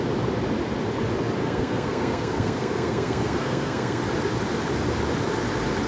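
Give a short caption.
A small mountain torrent rushing steadily.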